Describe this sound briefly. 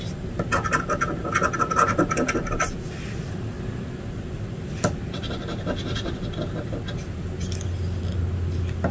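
Scratch-off lottery ticket being scraped with a handheld scratcher.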